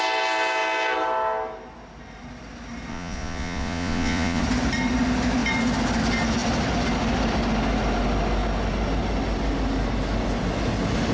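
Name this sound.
train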